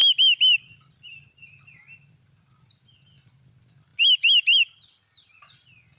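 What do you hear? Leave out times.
Yellow-cheeked tit singing.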